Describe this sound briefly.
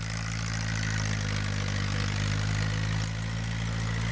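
1952 Ferguson TEA 20's petrol four-cylinder engine running steadily under load while the tractor pulls a mounted plough through the soil, its engine speed dipping and recovering slightly a few times.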